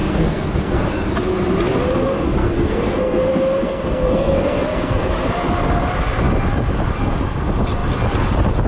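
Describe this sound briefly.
Riding noise from a Razor RSF electric bike under way: steady wind rushing on the microphone and road rumble.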